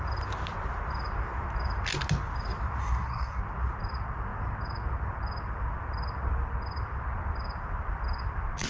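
A single shot from a Ruger Precision Rimfire .22LR rifle near the end: one sharp crack with a short echo after it. Before it, two short clicks come about one and a half seconds in, over a faint high chirp that repeats about twice a second.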